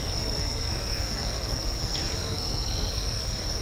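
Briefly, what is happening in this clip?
Insects trilling steadily in two high, unbroken tones, over a low background rumble.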